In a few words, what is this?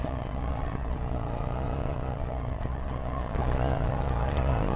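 motorcycle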